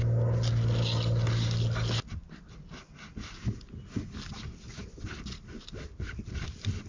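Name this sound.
cable handling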